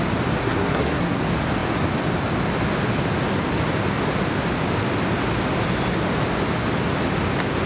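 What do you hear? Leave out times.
A steady rushing noise.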